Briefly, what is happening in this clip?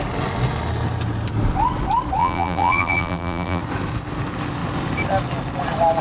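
Steady road and engine rumble heard inside a moving police patrol car.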